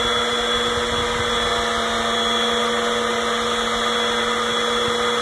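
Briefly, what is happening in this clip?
Vacuum cleaner running steadily, its motor noise unchanging, with a few faint constant tones.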